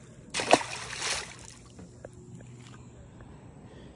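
A splash at the surface of the pond water about half a second in, lasting about a second, as a released largemouth bass goes back into the water.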